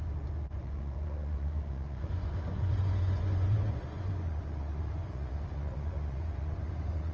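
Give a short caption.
Old Chevy K20 pickup truck driving in town, heard from inside the cab: a steady low engine drone with road noise.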